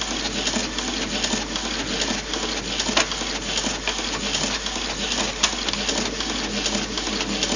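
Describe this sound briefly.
HP Photosmart C4485 inkjet all-in-one printing a page: the print carriage shuttles with rapid, busy clicking and whirring.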